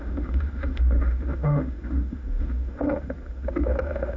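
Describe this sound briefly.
Water rushing and splashing along the hulls of a Paper Tiger catamaran sailing fast, with irregular slaps of waves and spray, over a steady low wind rumble.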